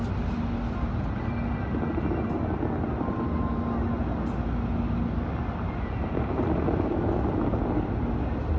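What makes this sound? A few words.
city ambience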